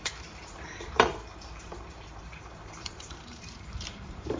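Small knife peeling a vegetable by hand: faint scraping with a few sharp clicks and ticks, the loudest about a second in.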